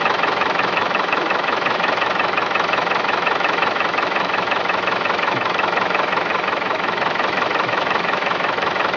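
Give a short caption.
Farm tractor engine idling steadily as it stands in the hay field.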